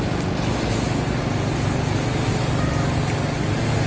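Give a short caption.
Brush cutter and ride-on lawn mower engines running steadily together while cutting tall grass, a constant low drone.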